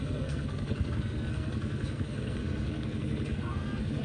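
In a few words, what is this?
engine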